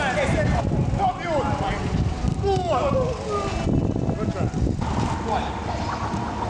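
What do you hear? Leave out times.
Footballers' voices calling and shouting across a five-a-side pitch, several at once.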